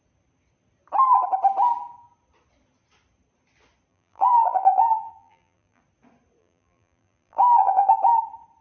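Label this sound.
zebra dove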